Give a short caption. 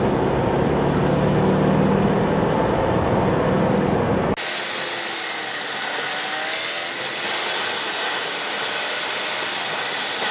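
Steady noise of a car on the move.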